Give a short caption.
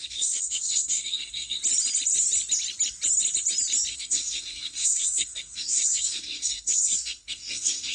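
Bird-luring call recording (suara pikat) of small birds: a dense, unbroken chatter of many high-pitched chirps, twitters and rapid ticking calls, played to attract small forest birds.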